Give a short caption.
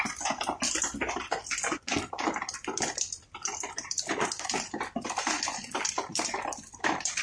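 Rain falling, a dense, irregular patter of drops.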